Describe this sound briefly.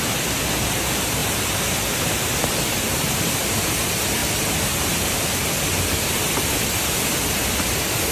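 Steady, even rushing of a waterfall, a constant hiss of falling water with no let-up.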